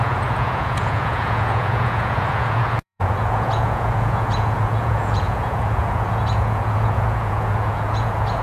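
Steady outdoor ambient noise with a low hum. After a brief dropout a little over two and a half seconds in, a bird chirps in short high notes roughly once a second.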